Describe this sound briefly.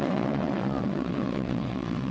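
A formation of single-engine piston-propeller warbirds flying low overhead, their engines making a heavy, steady drone.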